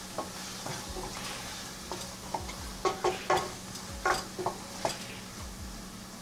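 A spoon stirring onion-tomato masala as it sautés in a pan. It makes irregular faint taps and scrapes against the pan over a faint sizzle.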